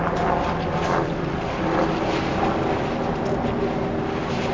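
Steady wind noise buffeting the microphone, a constant rushing with no distinct events.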